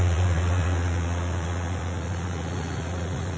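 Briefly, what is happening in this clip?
Cummins KTA19 six-cylinder turbocharged diesel engine of a 400 kW generator set running at a steady speed: a deep, even drone.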